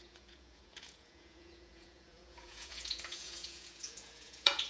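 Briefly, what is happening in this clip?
Tadka being made: whole spices (dried red chillies, bay leaves, panch phoron and black mustard seeds) frying in hot mustard oil in a metal kadhai.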